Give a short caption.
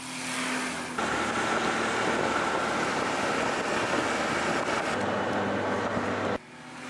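Snowmobile engines.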